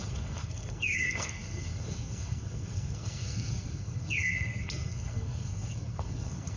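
An animal call twice, about three seconds apart: each is high-pitched, sliding quickly down and then holding one steady note for about half a second. Under it runs a faint steady hiss.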